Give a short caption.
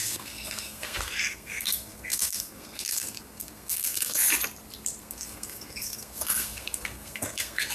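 A small Pomeranian biting and chewing a fresh endive leaf held out by hand: irregular, crisp crunches that come in clusters.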